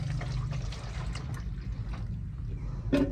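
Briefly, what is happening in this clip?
Water scooped with a plastic cup and poured into a metal basin, in four splashing pours with gaps between them.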